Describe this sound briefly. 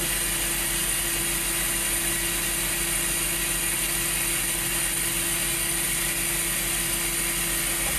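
Kitchen tap running steadily into the sink during washing-up.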